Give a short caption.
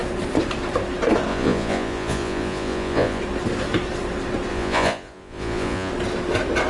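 Cardboard Loot Crate box being unfolded and turned inside out by hand: irregular scrapes, rubs and taps of the cardboard, over a steady faint hum.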